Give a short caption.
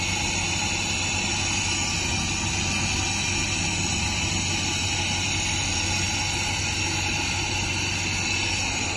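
Electric kharra (mava) mixing machine running steadily, its motor spinning the rotor in the drum as it churns a batch of areca nut and tobacco mix. It makes an even, unbroken whir with a low hum beneath.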